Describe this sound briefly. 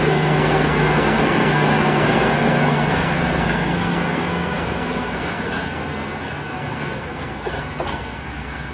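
DR1AC diesel multiple unit pulling away.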